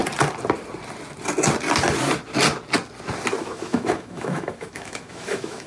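A package being opened by hand: packaging crinkling, rustling and tearing in irregular short spells.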